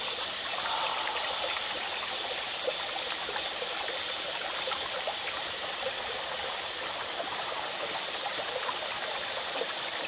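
Steady rush of a bush creek, with a continuous high-pitched insect drone over it.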